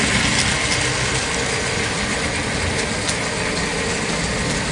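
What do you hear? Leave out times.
Model railway trains running.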